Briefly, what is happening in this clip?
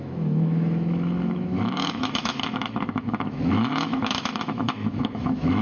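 A sports car engine revving up and down as it accelerates.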